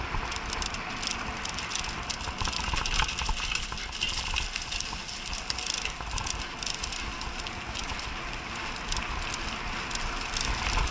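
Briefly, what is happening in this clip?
Mountain bike ridden fast over a bumpy dirt forest track: steady tyre noise and rumble on the ground, with constant rattling and clicking from the bike as it jolts over the bumps.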